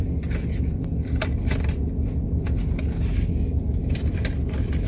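Car interior noise: a steady low engine and road rumble, with scattered light clicks of something being handled.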